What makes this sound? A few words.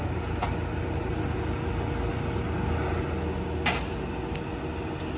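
forklift engine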